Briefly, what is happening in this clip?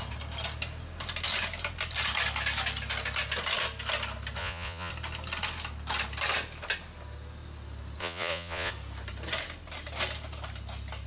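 Mini excavator working earth.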